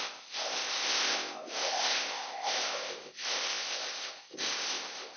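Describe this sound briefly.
Dry hissing rustle of dyed sawdust being scattered by hand from a plastic bag.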